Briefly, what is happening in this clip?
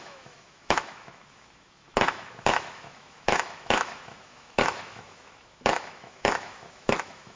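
Diamond Feuerwerk 'Sky Dance' firework cake firing.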